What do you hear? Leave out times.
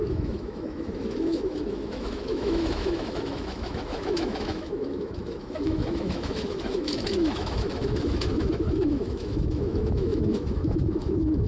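A flock of domestic pigeons cooing continuously, many birds overlapping, with sharp flutters of wing flapping now and then.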